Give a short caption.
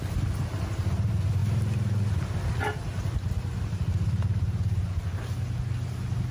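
Wind buffeting the microphone: a loud, uneven low rumble.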